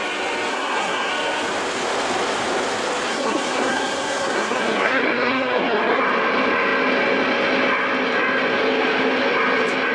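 O gauge model steam locomotive running on the layout: a steady drone of motor and wheels on the three-rail track, with held tones from the locomotive's sound system. A high hiss drops away about halfway through.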